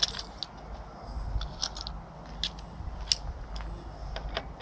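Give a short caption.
Irregular light metallic clicks and taps of a small hand tool on fasteners and fittings under a motorcycle seat.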